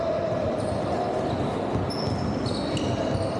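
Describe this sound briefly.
Basketball game on a hardwood court: the ball bouncing and trainers giving short high squeaks on the floor, with voices of players and spectators in the hall.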